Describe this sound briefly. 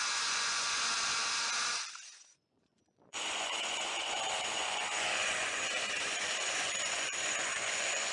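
Hammer drill turning a 4-inch core bit dry through a concrete curb: a steady, loud running with a high whine.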